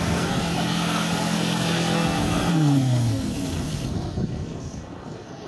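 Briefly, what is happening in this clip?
An off-road 4x4's engine revs up hard as the vehicle ploughs into a mud-filled pond.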